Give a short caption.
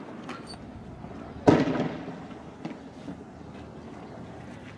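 Loud bangs of tear gas rounds being fired, four in all.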